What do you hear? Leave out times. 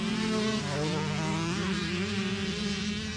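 Several youth dirt bike engines revving and accelerating together, their pitches wavering up and down as the riders race across the field.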